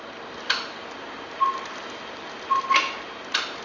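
About six irregular short clicks, each with a brief high ring, as the draped da Vinci Si robotic arm is handled and brought onto the cannula while docking.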